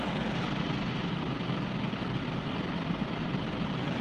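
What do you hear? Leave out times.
Automatic car wash heard from inside the car.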